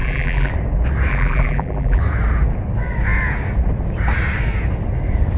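A bird calling over and over, about once a second, each call about half a second long, over a steady low rumble.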